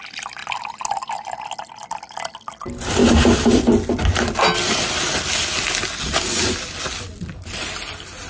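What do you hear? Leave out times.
Water running from a kitchen tap, with a few brief pauses and clinks. Later it gives way to irregular clatter and knocks of kitchen items being handled.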